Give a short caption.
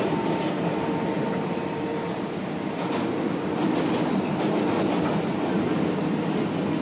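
A New York City 6 subway train running through a tunnel, heard from inside the front car: a steady rumble of wheels and running gear.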